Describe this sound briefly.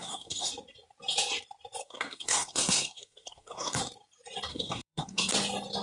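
Hands handling a handmade paper-and-card travel journal. Paper rustles, with a few sharp taps and clicks as the book is closed, fastened and set down on a cutting mat. A faint steady hum sits in the background.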